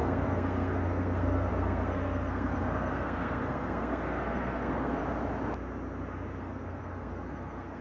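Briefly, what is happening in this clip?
Steady rumble of distant motorway traffic that slowly fades.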